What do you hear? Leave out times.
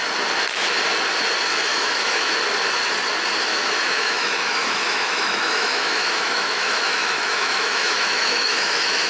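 Miracle Fireworks Q-Tee fountain burning.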